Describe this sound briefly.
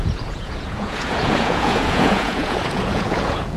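Small waves washing up on a sandy beach in two soft swells, with wind rumbling on the microphone.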